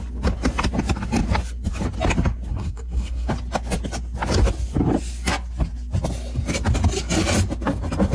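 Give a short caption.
A plastic interior kick panel being handled and fitted back into place.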